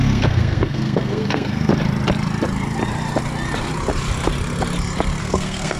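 Jogging footsteps on a concrete road, about three a second, over a small engine running steadily.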